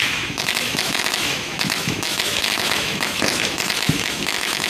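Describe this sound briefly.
Firecrackers and fireworks going off across a neighbourhood: a continuous dense crackle of many small pops.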